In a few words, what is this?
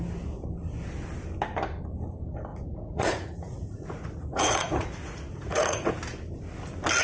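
ratchet wrench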